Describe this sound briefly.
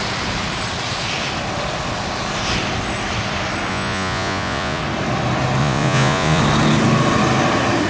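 A 2006 E-One Typhoon fire engine runs with a steady low rumble as it pulls out.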